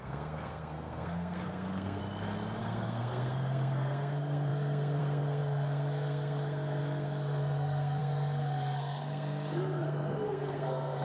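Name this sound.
tractor engine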